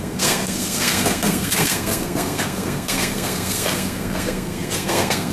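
Hands handling the plastic body of a car head unit: scattered light taps, scrapes and rubbing on the casing and its mounting brackets, starting about half a second in and dying away near the end, over a faint steady low hum.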